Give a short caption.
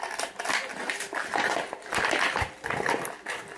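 Gift packaging and tape crinkling and rustling in irregular crackles as it is pulled and torn off a large boxed chocolate.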